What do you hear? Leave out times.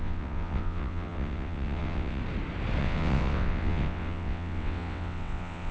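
Wind buffeting the microphone of a helmet-mounted camera on a moving road bike, a steady loud rumble.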